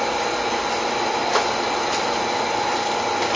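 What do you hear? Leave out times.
Steady mechanical hum with a constant tone, broken by several sharp knocks spread through it.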